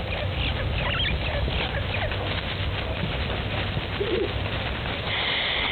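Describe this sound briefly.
Bush ambience: scattered faint bird chirps over a steady low rumble.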